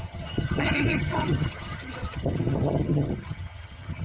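A pony whinnying: one short, wavering call about a second in, over low thumping and rumble.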